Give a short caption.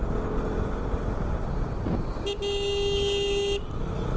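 KTM RC 200's single-cylinder engine running under way with wind rumble on the microphone.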